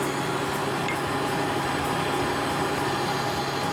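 Electric stand mixer running steadily, its motor giving a constant hum as it beats butter, sugar and egg for tart dough.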